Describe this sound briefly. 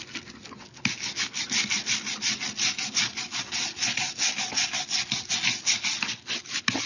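Wire brush scrubbing dried blanket weed off the stone and concrete of a garden waterfall.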